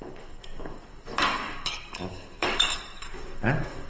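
A metal serving spoon and cutlery clinking against china plates and serving dishes during food serving: one sharp clink about one and a half seconds in, and a few quick ringing clinks near the three-second mark.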